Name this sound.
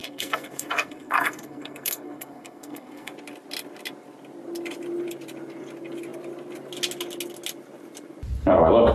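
plastic handling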